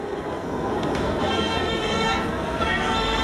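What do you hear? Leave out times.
Tram rumbling along its track, heard from inside the driver's cab.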